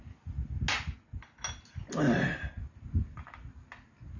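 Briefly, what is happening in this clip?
Close-miked swallowing and eating noises.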